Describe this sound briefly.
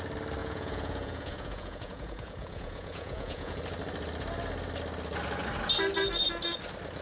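Truck engine running steadily.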